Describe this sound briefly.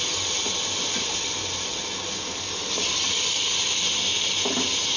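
Marinated mutton sizzling as it goes into hot fried onion-tomato masala in a pressure cooker, the sizzle growing louder in steps.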